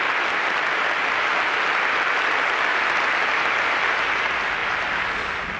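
Concert audience applauding steadily, easing off slightly near the end.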